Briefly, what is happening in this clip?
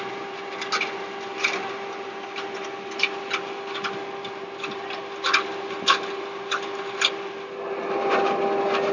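Insulation blowing machine running: a steady electric-motor hum with irregular clicks, knocks and rasping from the machine.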